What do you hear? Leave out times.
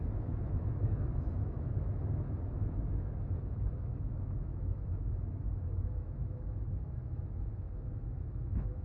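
Cockpit noise of an Embraer E175 rolling out on the runway just after touchdown.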